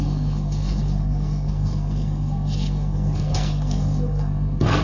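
Paper and a clear plastic sheet being handled, faint rustling over a steady low hum, with a single knock near the end.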